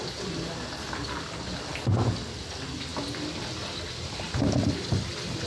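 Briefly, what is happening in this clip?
Sweetened dried fish slices frying in hot oil in a stainless steel wok, sizzling, while a metal spatula clicks against the wok several times.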